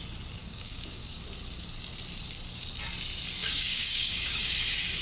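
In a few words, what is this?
frying burger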